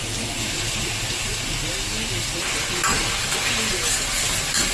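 Tomato and sweet pepper sizzling steadily in a stainless-steel pan on a gas burner, while a metal spoon stirs them and knocks sharply against the pan twice, about three seconds in and near the end.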